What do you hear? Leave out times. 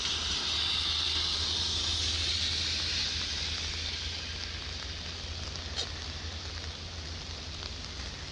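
Steady hiss of rain falling on a wet street.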